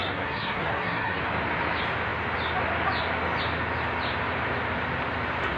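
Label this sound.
chicken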